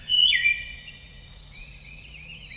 Wood Thrush Dawn Chorus May 4,2008 La Farge, Wisconsin